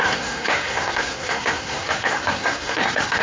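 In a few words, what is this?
easel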